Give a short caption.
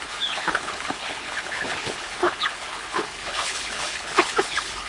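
A flock of chickens clucking faintly in short, scattered calls.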